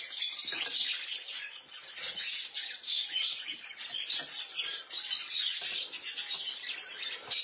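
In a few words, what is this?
bird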